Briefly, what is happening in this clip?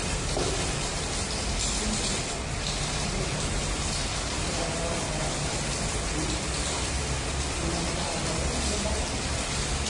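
Electric arc welding on steel plate: the arc's steady crackling sizzle, held without a break.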